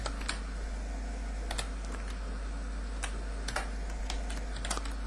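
Keystrokes on a computer keyboard, a dozen or so sharp clicks at irregular intervals, over a steady low hum.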